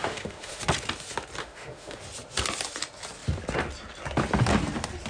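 Paper gift bags and paper wrapping rustling and crinkling as they are handled and items are pulled out, with irregular crackles and light knocks.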